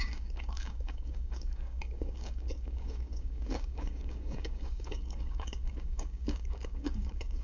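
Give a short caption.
Close-miked chewing and biting of orange chicken.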